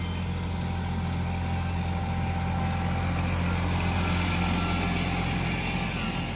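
Miniature ride-on train's engine running with a steady low drone as the locomotive hauls its loaded passenger cars past, growing a little louder around the middle.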